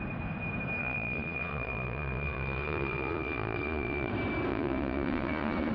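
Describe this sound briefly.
Boeing 747-400F's four turbofan engines at takeoff power, a steady jet roar as the freighter climbs out overhead.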